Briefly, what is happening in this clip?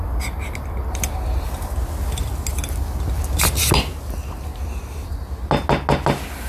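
A small twisted-wire bristle brush on a rod scrubbing through the brass tube of an antique curling iron, in short scratching strokes.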